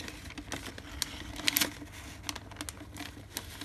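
Baking paper crinkling and rustling as it is wrapped around a glass and its masking-tape edge pressed down, in irregular small crackles and ticks, a couple of them louder a little before the middle.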